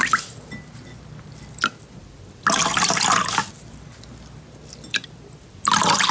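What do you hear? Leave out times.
Hands squeezing and poking translucent slime: a fast run of wet clicks and pops over a low hum.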